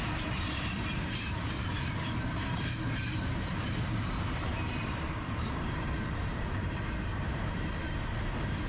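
Double-stack intermodal well cars rolling past at close range: a steady, loud rumble of steel wheels on rail, with high-pitched metallic wheel squeal coming and going.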